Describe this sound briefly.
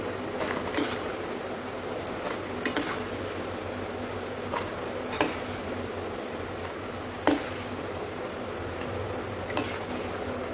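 Pakoras deep-frying in hot oil in a steel kadai, a steady sizzle, with about a dozen sharp clinks of a steel slotted spoon against the pan and serving dish as the crisp fritters are lifted out.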